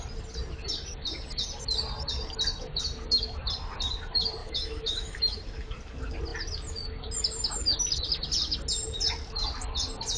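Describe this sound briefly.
Electric narrowboat's propeller churning water, a low steady rumble with a faint steady hum.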